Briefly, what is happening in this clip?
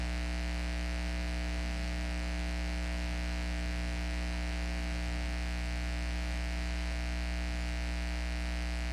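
Steady electrical mains hum in the audio feed.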